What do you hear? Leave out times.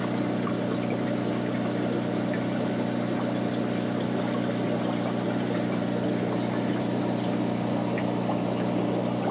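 Aquarium water circulation running steadily: pouring and trickling water over a constant low pump hum, with small ticks of splashing.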